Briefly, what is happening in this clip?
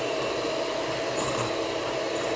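Electric hand mixer running at speed, its beaters whipping frozen milk in a glass bowl until it doubles in volume.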